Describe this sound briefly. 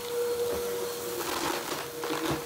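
Bissell upright vacuum cleaner running with a steady motor whine while it sucks up crunchy debris from a rug.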